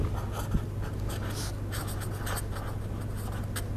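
Pen writing on paper: faint scratching strokes, with two soft knocks in the first second, over a steady low hum.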